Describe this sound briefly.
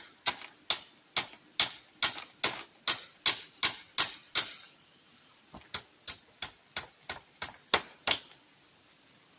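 Claw hammer driving nails into a wooden post to fix plastic sheeting. A few scattered blows come first.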